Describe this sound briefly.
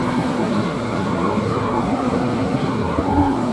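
Steady outdoor traffic noise, an even low hum of passing road vehicles, with a few faint short high peeps scattered through it.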